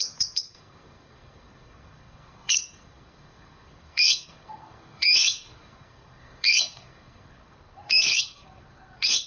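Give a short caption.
Fischer's lovebird chirping.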